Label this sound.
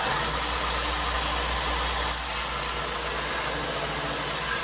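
belt grinder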